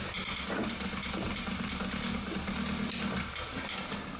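Water vortex generator running: its small electric motor hums steadily while the spinning whirl-tube rotor churns and spatters the water with irregular ticks. The hum cuts off about three and a half seconds in as the motor is switched off.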